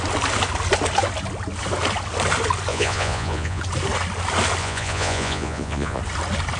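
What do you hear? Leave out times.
Marina ambience: wind on the microphone and water noise with many small irregular splashes and knocks, over a steady low hum.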